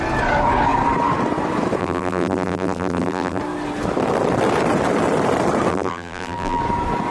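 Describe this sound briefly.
Inside the cabin of a turbocharged drift car, the engine is held high in the revs while the tyres squeal and scrub through a run of slides.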